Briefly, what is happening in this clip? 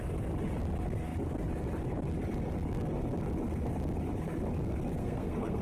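Outboard motor of a small fishing boat running steadily under way, a constant engine hum, with wind buffeting the microphone.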